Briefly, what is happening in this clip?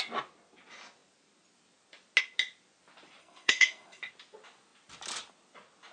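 Metal screw lid twisted off a glass mason jar.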